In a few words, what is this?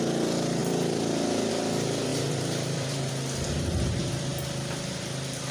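vehicle engine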